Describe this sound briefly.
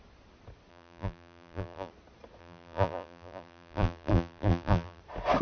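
Cardboard jigsaw puzzle pieces being fitted and pressed down onto a tabletop by hand.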